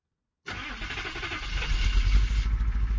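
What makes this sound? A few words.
diesel engine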